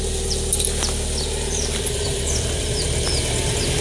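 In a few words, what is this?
engine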